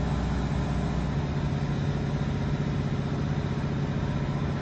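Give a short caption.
Class 150 diesel multiple unit heard from inside the carriage: its underfloor Cummins diesel engine idles steadily.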